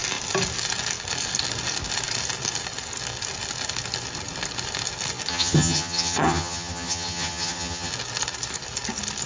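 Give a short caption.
Apple fritters deep-frying in hot oil in a skillet: a steady sizzle.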